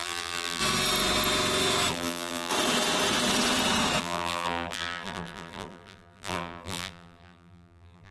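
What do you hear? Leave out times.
Cordless drill driving a 3/4-inch hole saw through a metal drum lid.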